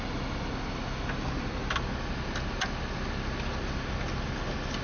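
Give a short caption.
Irregular clicks, knocks and rattles of plastic wiring connectors and the metal radio chassis being handled as a car's factory radio is pulled from the dash and its connectors are worked loose, over a steady low hum.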